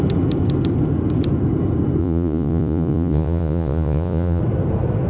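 Airliner cabin noise in flight: a loud, steady low rumble of the jet engines and rushing air.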